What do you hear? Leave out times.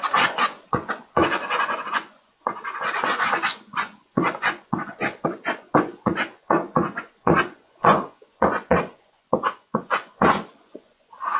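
Soft pastel stick scratching across Pastelmat card: many short, quick strokes and taps with a few longer scrubbing passes, faint throughout.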